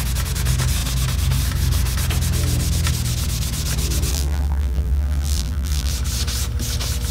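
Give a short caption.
A folded cloth rubbing an oil finish into the flat face of a sanded wood veneer panel: a soft, steady, dry-sounding rubbing with a light hum underneath.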